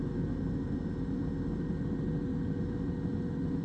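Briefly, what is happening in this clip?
Loud, steady helicopter engine and rotor noise.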